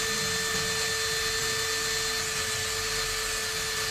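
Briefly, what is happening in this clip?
APR AP17 cordless drill boring through 5 mm iron plate.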